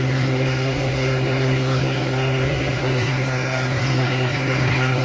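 Small motorboat's engine running at a steady cruising speed, a constant low drone with overtones, over the rush of water and spray along the hull.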